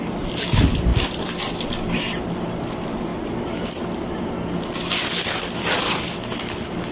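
Plastic garment packaging crinkling and clothes being handled, in two spells of rustling, with a soft low thump about half a second in.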